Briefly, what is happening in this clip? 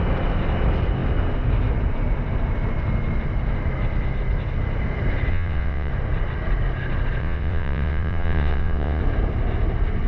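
Honda Click 125i scooter's single-cylinder engine running at riding speed under heavy wind rush on the microphone.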